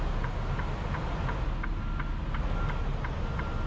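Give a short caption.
Diesel engine of a 2021 Freightliner Cascadia semi-truck running low, heard from inside the cab while the truck reverses into a parking space.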